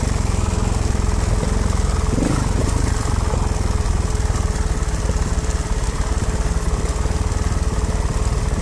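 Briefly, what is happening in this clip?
Trials motorcycle engine running at low revs while riding a rough dirt trail, with heavy low rumble.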